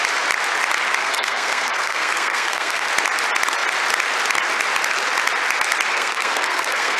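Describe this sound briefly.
A congregation applauding: many people clapping in a steady, sustained round of applause.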